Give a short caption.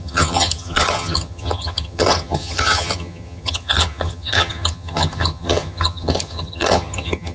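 Chewing and crunching a mouthful of thick clay-and-chalk paste.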